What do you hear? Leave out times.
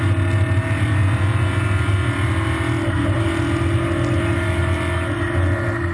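Triumph Spitfire production race car's four-cylinder engine running hard, heard loud from the open cockpit, its note dropping and rising as the car brakes for corners and accelerates out of them.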